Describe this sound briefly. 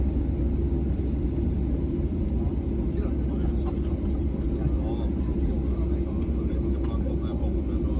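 Inside the cabin of a Boeing 737-700 taxiing after landing: the steady low rumble of its CFM56 engines at idle, with a constant hum over it.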